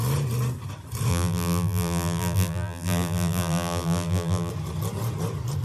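Monster truck's engine revving as the truck drives, its pitch rising and falling again and again.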